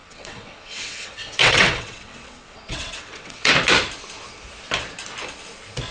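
Small whiteboards set down on a wooden table: three sharp knocks, one about one and a half seconds in and two close together about three and a half seconds in, with a few lighter taps between.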